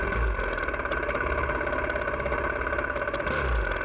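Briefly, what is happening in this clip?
2017 Honda CRF450R single-cylinder four-stroke motocross engine heard from a camera on the bike, revving up and down over and over as it is ridden round a dirt track.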